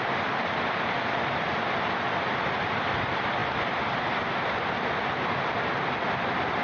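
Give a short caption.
Heavy tropical rain pouring steadily onto palm fronds and dense foliage, an even, unbroken hiss.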